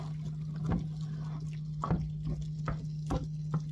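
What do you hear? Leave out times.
Wooden spoon stirring and scraping a vegetable scramble in a frying pan, with about a dozen irregular sharp knocks of the spoon against the pan, over a steady low hum.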